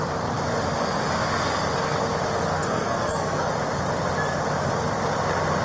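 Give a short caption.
Steady background hum of road traffic and running vehicles, even throughout with no distinct events.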